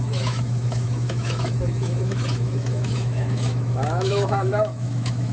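A metal spoon stirring and scraping through a large aluminium pot of chopped red onions that have just begun to sauté, with a steady sizzle and repeated scrapes against the pot. A steady low hum runs underneath.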